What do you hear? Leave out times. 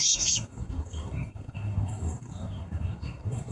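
Blue tit fledglings calling from and around the nest box.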